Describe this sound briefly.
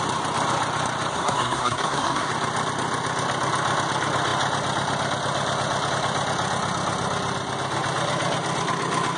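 Engine running steadily at an even speed.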